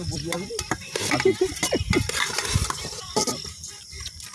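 Rustling and irregular sharp clicks of people eating biryani with their hands from plates.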